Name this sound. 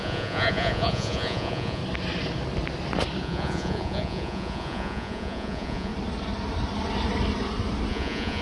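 engine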